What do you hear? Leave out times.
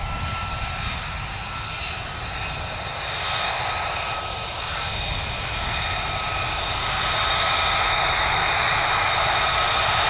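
F-35A Lightning II's single Pratt & Whitney F135 jet engine at taxi power.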